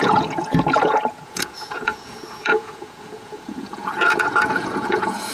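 A splash as a scuba diver drops from a boat into the sea, then muffled underwater gurgling with a few sharp clicks. A steady hiss sets in near the end.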